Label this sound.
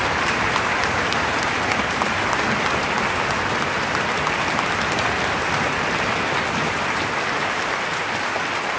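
audience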